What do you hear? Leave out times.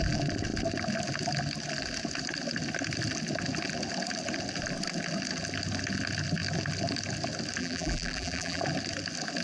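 Coral reef heard underwater: a steady, dense crackle of countless tiny clicks, the crackle of snapping shrimp. Low thumps and rumbles come now and then.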